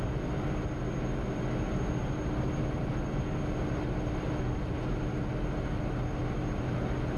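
Steady drone of a Kenworth W900L's Caterpillar 3406E diesel engine at highway cruise, mixed with heavy wind and road noise, picked up by a camera mounted on the truck's hood.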